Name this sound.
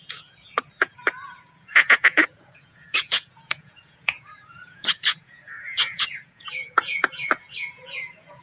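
crow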